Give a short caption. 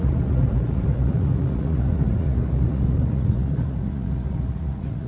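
Low, steady rumble on the deck of a moving cruise ship.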